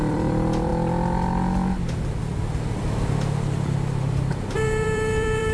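Kawasaki ER-6n 650 cc parallel-twin engine rising in revs for about two seconds as the bike accelerates, then running steadier. Near the end a vehicle horn gives one steady blast of about a second.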